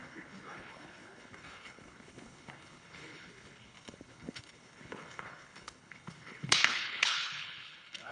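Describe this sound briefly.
Longswords clashing in sparring.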